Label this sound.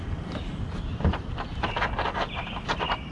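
hood pin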